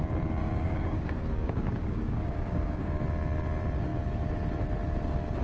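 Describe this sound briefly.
Sport motorcycle's engine running steadily at highway cruising speed under heavy wind rush.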